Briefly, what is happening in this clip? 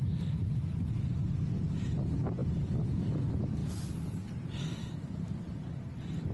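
Wind buffeting the microphone of a moving bicycle at speed: a loud, steady low rumble.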